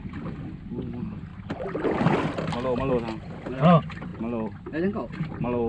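Men's voices calling out in short exclamations over steady wind and sea noise, with a brief rush of noise about two seconds in.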